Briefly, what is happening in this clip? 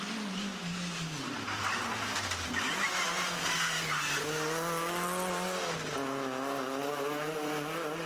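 Race-prepared hillclimb cars under hard acceleration, engines revving up and dropping back through gear changes as successive cars pass in cut-together shots.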